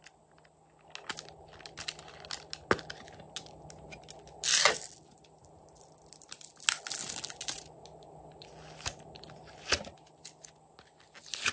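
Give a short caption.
Hard plastic toy cases and their contents being handled and opened.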